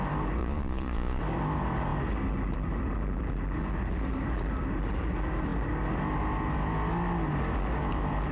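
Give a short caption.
Open-wheel dirt-track race car engine heard onboard at racing speed.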